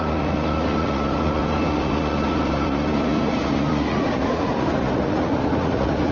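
Helicopter engine and rotor running on the ground with a steady whine, its pitch starting to fall about three to four seconds in as it begins to wind down.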